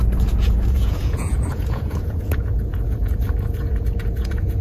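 Mini goldendoodle puppy licking whipped cream from a cup, a run of small quick clicks, over the low rumble of a car cabin.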